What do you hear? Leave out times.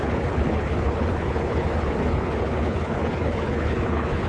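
Steady rush of airflow and engine noise inside a Boeing 737's flight deck in flight, with a low hum underneath.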